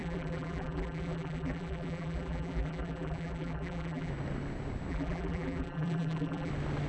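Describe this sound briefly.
A radio-controlled model Cessna's motor and propeller, heard from the camera on board in flight: a steady drone over rushing air.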